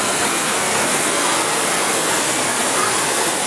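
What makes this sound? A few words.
stream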